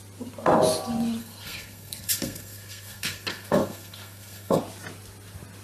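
Tableware clinking as plates, glasses and cutlery are set out on a table: a loud ringing clink about half a second in, then several shorter, sharper clinks over the next few seconds.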